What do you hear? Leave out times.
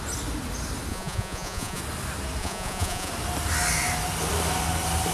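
Crows cawing a few times over a steady low rumble of outdoor background noise.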